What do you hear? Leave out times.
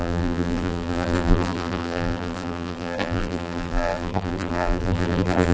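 Mountain bike rolling down a rocky dirt singletrack: tyres crunching over loose stones and the bike rattling, with many small knocks and clatters.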